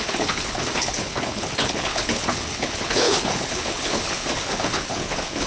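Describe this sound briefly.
Steady rain pattering on wet concrete and puddles, with many fine drop ticks.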